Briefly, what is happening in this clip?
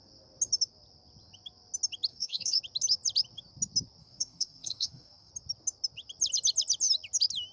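European goldfinches twittering: quick high chirps throughout, broken by several dense, rattling chatter bursts. This is the excited goldfinch chatter that trappers use to stimulate and lure goldfinches. A steady high-pitched whine runs underneath.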